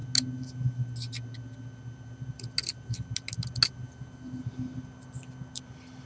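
A small knife blade shaving the end of a wooden chopstick to round it off: faint, scattered short scrapes and clicks, over a low steady hum.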